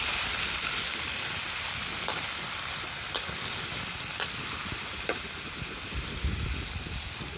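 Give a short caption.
Mushrooms sizzling in a steel wok as they are stir-fried, with the metal ladle scraping and clinking sharply against the pan at irregular moments.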